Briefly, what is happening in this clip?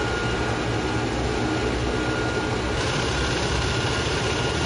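Medical helicopter hovering low over a rooftop helipad as it comes in to land, its rotor and engines running steadily with a steady high whine.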